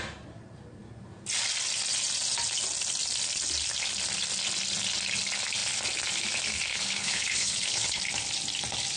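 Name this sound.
frying oil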